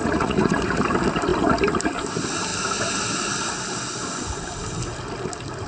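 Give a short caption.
Underwater ambience of a scuba diver breathing through a regulator, with a steady rushing and bubbling of water.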